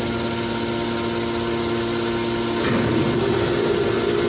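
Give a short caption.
Electric motor and hydraulic pump of a scrap-metal baler running with a steady hum.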